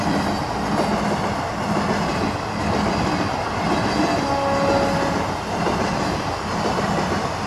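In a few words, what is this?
train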